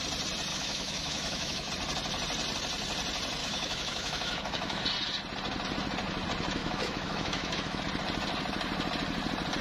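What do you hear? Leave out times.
Engine-driven homemade circular sawmill ripping a teak log lengthwise: the engine running steadily under load with the blade cutting through the wood.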